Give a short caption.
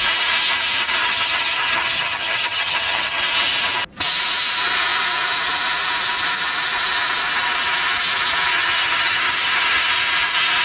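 Handheld plasma cutter cutting a notch in steel angle.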